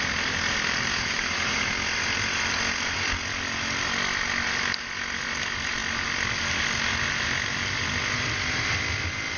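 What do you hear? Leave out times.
Briggs & Stratton Animal single-cylinder four-stroke kart engine running at race speed, heard onboard. Its pitch sags and climbs back several times as the kart slows for corners and accelerates out of them.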